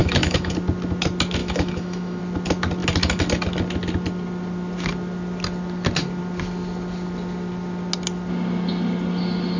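Computer keyboard typing: a quick run of keystrokes for about four to five seconds, then a few single clicks spaced out. A steady low hum runs underneath.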